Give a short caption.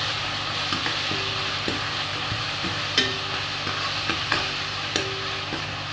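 Steel ladle stirring onions and tomatoes frying in oil in a steel kadai: a steady sizzle with irregular clinks and scrapes of the ladle against the pan, some clinks leaving a brief ring.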